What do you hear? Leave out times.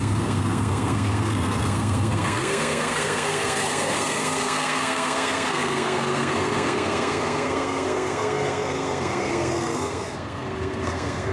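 Two drag racing cars, a supercharged 1938 coupe and a Camaro, running loud at the starting line.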